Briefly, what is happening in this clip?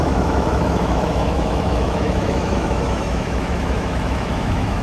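Semi truck running down the road: a steady rumble of diesel engine and tyre noise.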